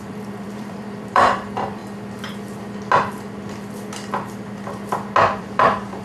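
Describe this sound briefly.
Hands kneading raw ground meat on a wooden cutting board, faint and squishy, over a steady low hum.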